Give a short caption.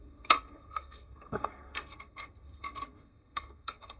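Scattered small clicks and taps at an irregular spacing as battery-cable ring terminals are fitted onto a power inverter's terminal posts and the screw caps are turned down by hand.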